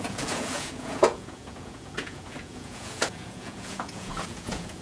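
A few soft knocks and clicks, roughly a second apart, over quiet room tone.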